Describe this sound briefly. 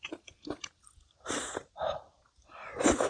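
A person chewing and crunching food, with clusters of louder crunchy bites now and then.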